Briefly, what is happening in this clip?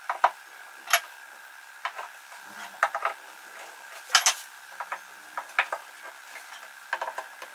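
Metal coat hooks clicking and knocking against a pine board as they are fitted.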